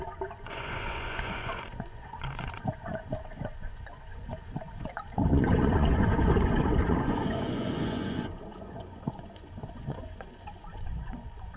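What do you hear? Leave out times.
Underwater audio of a scuba diver breathing through a regulator.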